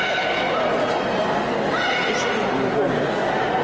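Two high-pitched shouts over the steady chatter of spectators in a large sports hall: a longer one at the start and a shorter one about two seconds in, typical of a karate bout's kiai or of coaches yelling at the fighters.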